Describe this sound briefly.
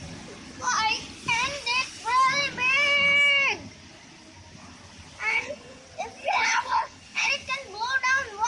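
A child's high-pitched voice talking in quick bursts, with a faint steady hiss of heavy rain beneath it in the pauses.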